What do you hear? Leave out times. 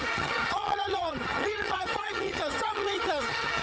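Loud, excited voices shouting without a break, the pitch high and rising and falling quickly.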